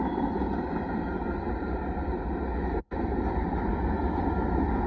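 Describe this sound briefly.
Freight train cars, covered hoppers and boxcars, rolling steadily past at close range, a continuous rumble of steel wheels on the rails.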